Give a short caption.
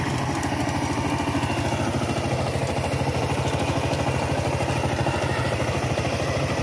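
Single-cylinder diesel engine of a two-wheel power tiller running steadily in a rapid, even chug while the tiller drives through wet paddy mud.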